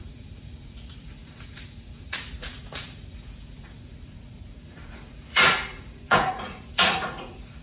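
Steel ratchet-strap buckles clanking as the straps are handled: a few light clinks, then three louder metallic clanks near the end, each ringing briefly.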